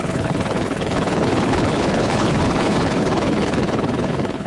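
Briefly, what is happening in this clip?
Steady rotor and engine noise of aircraft filming from the air, with a few held tones.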